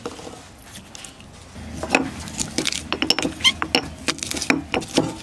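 A marble pestle pounding and crushing garlic cloves in a marble mortar. It starts about two seconds in and goes on as a quick, irregular run of sharp stone-on-stone knocks and crunches, several a second.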